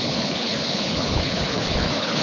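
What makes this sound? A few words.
sea surf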